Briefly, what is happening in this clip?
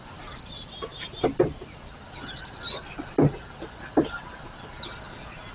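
Birds chirping in short repeated bursts, with a few sharp knocks and clicks in between.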